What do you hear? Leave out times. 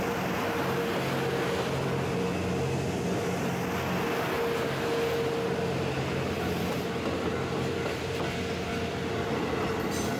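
Kiha 87 series sleeper diesel railcar rolling slowly past: a steady engine hum with a held tone over wheel and rail rumble.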